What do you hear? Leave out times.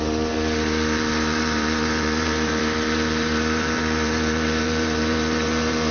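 Outboard motor pushing an inflatable boat along at a steady cruising speed, its pitch holding constant throughout.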